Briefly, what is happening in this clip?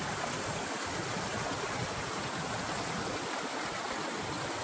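Rocky, shallow stream rushing over stones in a steady watery rush.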